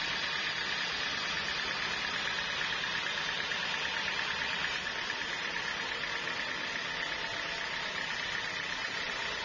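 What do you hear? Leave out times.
Band sawmill running steadily as its blade cuts through a teak log: an even mechanical noise with a steady high whine.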